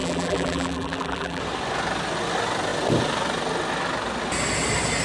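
Steady truck and traffic noise, with a single short knock about two and a half seconds in.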